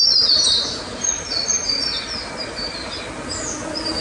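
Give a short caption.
Small forest birds calling with many short, high chirps and twittering notes, faint overall.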